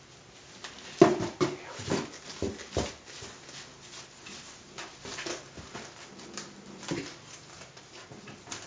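Cardboard box knocking and rustling as a cat shifts inside it while a hand rubs her fur: a quick cluster of sharp knocks about a second in, the loudest, then softer scattered rustles and taps.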